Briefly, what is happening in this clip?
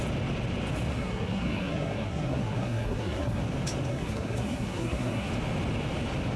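Cabin noise of a Series N700 Shinkansen running at speed through a tunnel: a loud, steady low noise with a few faint ticks.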